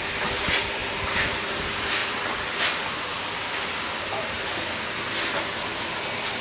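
A steady high-pitched hiss, with a few faint short rustles or taps scattered through it.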